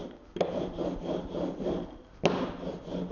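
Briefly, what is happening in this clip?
Hand roller (brayer) rolled through block printing ink on a perspex sheet, a rubbing sound in three long strokes, each starting with a sharp click as the roller comes down. The plate is being inked up to a thin, even coat.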